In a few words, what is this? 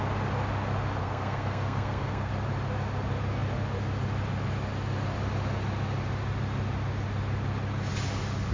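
truck engine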